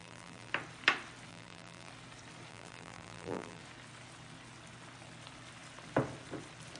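Chicken livers and gizzards sizzling in sauce in a stainless steel pot: a steady hiss broken by a few short, sharp clicks.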